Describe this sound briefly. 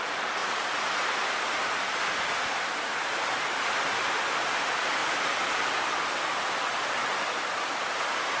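Heavy rain pouring down on roofs and pavement: a loud, steady hiss, with water streaming off the roof edges.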